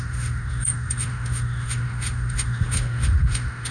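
Light scattered clicks and taps of a turbocharger being handled and worked into place on a Cummins ISX engine, with one sharper click just under a second in and a dull bump a little past three seconds. A steady low hum runs underneath.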